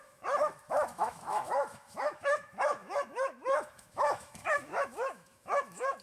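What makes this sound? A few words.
dog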